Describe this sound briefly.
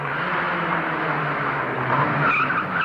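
Engines of small historic rally cars running hard as they pass on a stage.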